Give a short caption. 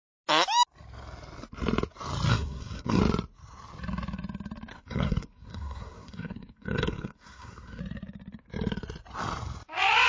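Animal calls.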